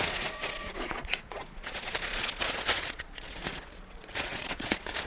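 Plastic bags crinkling and rustling irregularly as packaged clothing sets are handled.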